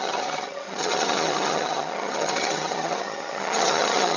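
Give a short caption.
A few light clicks over a faint steady hum.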